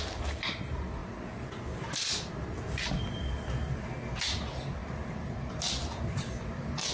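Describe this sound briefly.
A d8 die clicking and tumbling on a wooden floor as a kitten bats it about: a series of sharp, separate clicks, about eight in all.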